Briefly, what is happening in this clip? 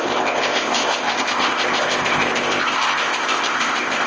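A 7¼-inch gauge live-steam locomotive running along its track under steam.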